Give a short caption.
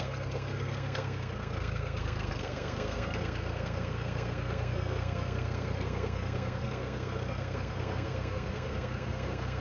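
Mahindra tractor's diesel engine running steadily at low speed as the tractor is driven slowly.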